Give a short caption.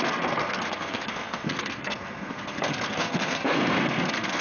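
Consumer fireworks going off.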